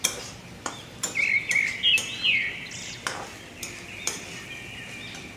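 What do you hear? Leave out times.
Birds chirping in repeated short bursts while a plastic spatula stirs vegetables in a kadhai, giving scattered clicks and clacks against the pan.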